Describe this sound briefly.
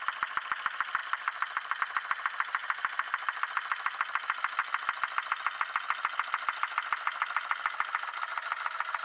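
Homemade twin-cylinder Stirling engine running, its crank linkage and flywheel giving a rapid, even clatter of knocks.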